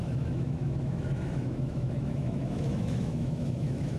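A pack of big-block DIRTcar Modified racecars running on the track, a loud, steady engine drone.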